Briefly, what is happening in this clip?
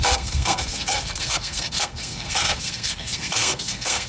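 Oil filter housing cap being screwed by a gloved hand into the housing of a VW Jetta 2.5 engine.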